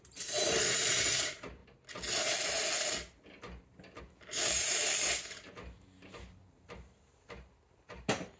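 Ascaso Steel Duo's steam wand purged in three short blasts of hissing steam, each about a second long. A few faint clicks follow, with two sharper knocks near the end.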